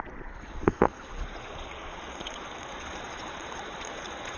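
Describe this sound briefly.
Rushing creek water heard through a camera microphone held underwater in a shallow riffle: a loud, muffled gurgling rumble.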